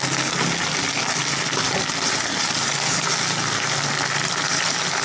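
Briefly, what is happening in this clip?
Coconut-milk broth of a chicken liver and gizzard stew simmering in a wok: a steady bubbling sizzle with many small pops and crackles, over a faint low hum.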